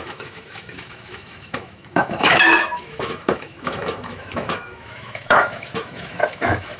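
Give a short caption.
Small stainless-steel cooking pots clinking and knocking against each other and the plastic washing basin as they are scrubbed with steel wool in soapy water. The knocks come irregularly in clusters.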